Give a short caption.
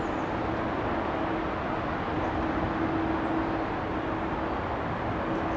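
Airbus A330-300 airliner rolling out on the runway just after landing: a steady rushing jet noise with a low hum that comes and goes.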